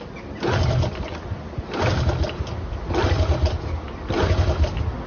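Honda C70 Cub's single-cylinder four-stroke engine being kick-started on full choke, turning over in four spells about a second apart without starting.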